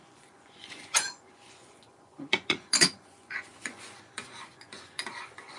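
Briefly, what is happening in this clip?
Ceramic espresso cup and teaspoon clinking and knocking.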